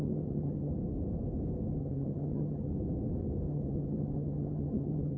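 Steady low roar inside the cabin of an Airbus A321-231 in flight: engine and airflow noise heard from a window seat, even throughout, with a faint steady hum in the middle of the range.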